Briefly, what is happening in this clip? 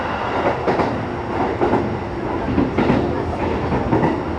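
Running noise inside a Sanyo Electric Railway 6000 series train under way, with the wheels clacking over rail joints at irregular intervals over a steady rumble.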